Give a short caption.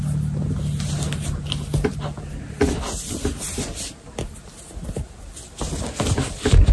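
Cloth rustling and handling noises as a pink knit top is pulled onto a vinyl reborn doll.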